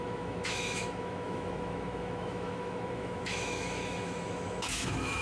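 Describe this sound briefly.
The stainless-steel toilet in a Metro-North M7 rail car flushing.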